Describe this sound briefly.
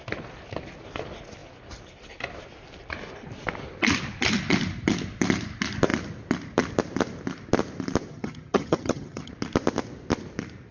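A 100-shot firework cake firing.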